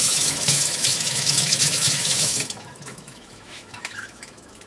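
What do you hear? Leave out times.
Kitchen tap running onto a raw whole chicken as it is rubbed clean by hand, the water splashing into a stainless steel sink.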